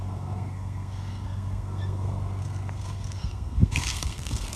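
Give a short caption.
Currawongs calling faintly in short notes over a steady low hum.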